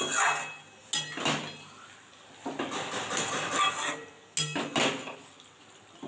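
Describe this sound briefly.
Metal spatula knocking and scraping against a metal kadai as marinated chicken is stirred into onion masala.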